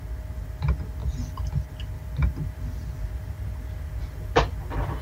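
A few faint, scattered clicks of someone working a computer, spaced out over several seconds, over a low steady room hum.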